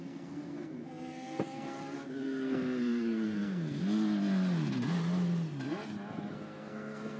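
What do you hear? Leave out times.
Two Legends race cars with Yamaha motorcycle engines driving past one after the other, engines revving hard.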